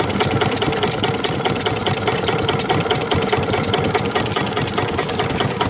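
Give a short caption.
Vintage Yanmar A3 single-cylinder diesel engine running steadily at an even, rapid beat, with no change in speed.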